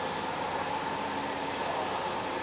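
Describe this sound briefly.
CNC drilling center running: a steady mechanical whir with a steady tone, broken by a few sharp clicks.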